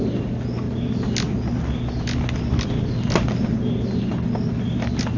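Rain falling on forest foliage: a steady hiss with irregular heavy drops pattering and clicking on leaves, about one or two a second.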